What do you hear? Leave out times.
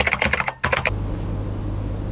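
Fast typing on an Apple MacBook laptop keyboard.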